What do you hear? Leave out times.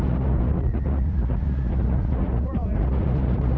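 Wind buffeting the microphone on a fast-moving electric motorbike, a loud steady rush.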